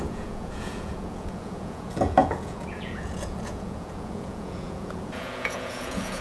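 Wooden boards handled and pressed against a square wooden post, with soft rubbing and a light wooden knock about two seconds in as a board is set in place.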